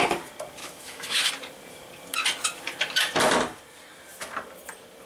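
A string of clicks, knocks and light clatter from wooden cabin cupboard doors and fittings being opened, shut and handled.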